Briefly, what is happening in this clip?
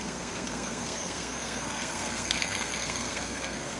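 Battery-powered toy Taiwan High Speed Rail train running laps on plastic track.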